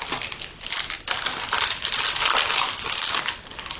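Toy packaging crinkling and crackling as it is handled, a dense run of small crackles that gets busier about two seconds in.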